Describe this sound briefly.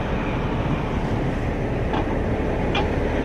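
A heavy vehicle engine idling steadily.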